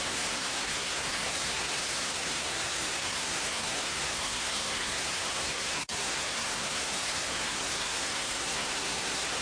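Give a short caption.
Steady loud static hiss filling the audio track, with no commentary or crowd.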